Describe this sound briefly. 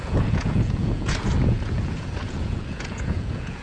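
Mountain bike riding fast down a dirt trail: tyres rolling on the dirt and the bike rattling, with wind buffeting the microphone and occasional sharp knocks from the wheels hitting bumps.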